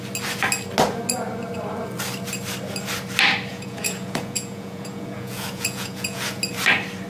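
Kitchen knife slicing watermelon into thin rounds on a wooden cutting board, the blade clicking and knocking against the board. There are light clicks throughout and sharper knocks about a second in, about three and a half seconds in and near the end, over a steady low hum.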